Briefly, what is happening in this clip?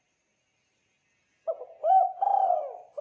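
Spotted dove cooing.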